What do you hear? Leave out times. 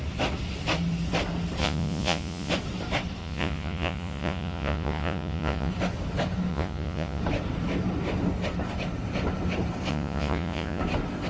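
Steam locomotive pulling away with a train of coaches.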